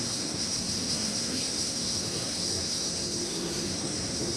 Vila Santos, São Paulo - State of São Paulo, Brazil - Trilha das Figueiras - ii
In the initial hiking path one can hear the antrophony felt at the place as well the variety of birds inhabiting the place.
- Tremembé, São Paulo - SP, Brazil, December 2016